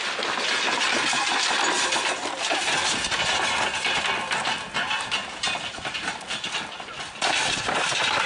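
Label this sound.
handcart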